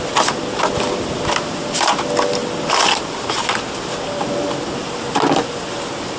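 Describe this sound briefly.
Hands handling a wiper blade and its packaging at the rear wiper arm: irregular sharp plastic clicks and short rustling scrapes.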